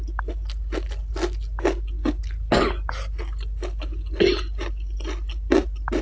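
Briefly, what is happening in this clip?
Close-miked chewing of a mouthful of rice with fried salted fish and raw vegetables.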